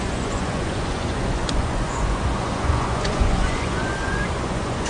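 Outdoor ambience with a steady low wind rumble, over which faint short bird chirps and thin ticks sound now and then, including a brief whistled note about four seconds in. A short rapid ticking burst comes about five seconds in.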